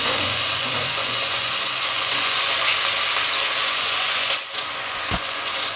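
Sliced onion sizzling in hot cooking oil in a stainless steel wok: a steady, loud hiss. It dips briefly just before four and a half seconds in, and a single light knock follows shortly after.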